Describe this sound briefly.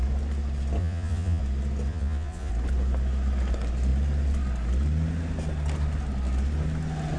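Land Rover Discovery 2's Td5 five-cylinder turbodiesel engine pulling up a steep rocky off-road climb, heard from inside the cabin, its note stepping up and down as the revs change, with occasional knocks from the body and suspension.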